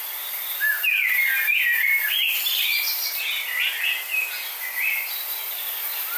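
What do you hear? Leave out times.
Small birds chirping and twittering in quick clusters of short calls, over a faint steady background hiss.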